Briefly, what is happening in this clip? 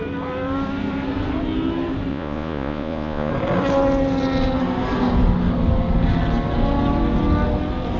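Race car engines passing through a corner and accelerating away, several engines overlapping with their pitches rising.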